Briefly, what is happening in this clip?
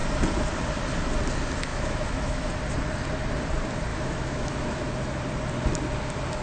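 Steady rushing road noise of a bicycle rolling along a wet paved path, its tyres hissing on the wet surface, with highway traffic underneath and a steady hum.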